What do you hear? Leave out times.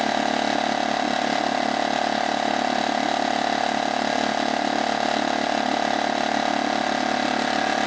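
Brand-new HDX F 2.6 single-cylinder four-stroke outboard motor running steadily at a constant speed in a test barrel.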